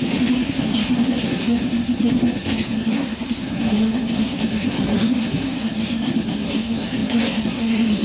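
Passenger train of red coaches running past on the track: a steady rumble of wheels on rail with occasional clacks as the wheels cross rail joints, one sharper clack near the end.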